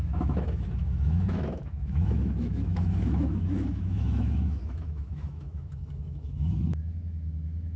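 V8 engine of a Toyota Land Cruiser FJ73 working at low revs as the truck crawls over rocks, swelling and dipping with the throttle, with a few sharp knocks over the top.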